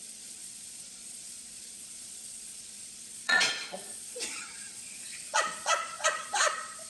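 A woman bursts out laughing about halfway through, over a steady low hiss, then gives four quick loud 'ha's near the end.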